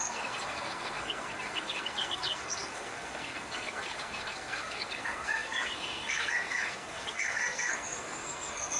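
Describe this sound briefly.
Small songbirds chirping and calling in scattered bursts, with a few high whistled notes that rise and fall, over a steady rushing background noise.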